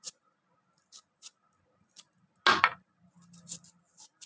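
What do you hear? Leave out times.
Kitchen knife slicing through a raw onion into rounds: a series of faint, crisp snicks as the blade cuts through the layers.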